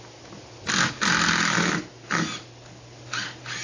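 Power drill run in several short bursts into a wooden post: two close together about a second in, the second one longest, then a brief burst and two more short ones near the end.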